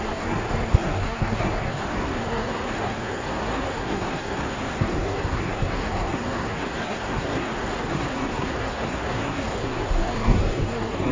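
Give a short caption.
Shallow stream rushing and splashing over rocks: a steady, even water noise.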